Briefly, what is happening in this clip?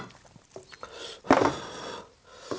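Close-miked mouth sounds of eating spicy sheep's head meat by hand: chewing, wet smacking and sucking, broken by sharp crunchy bites.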